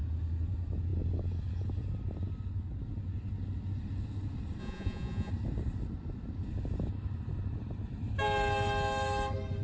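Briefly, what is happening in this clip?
Nathan K5HL air horn on a Union Pacific SD70M diesel locomotive, sounding very foul (sour and out of tune). It gives three blasts.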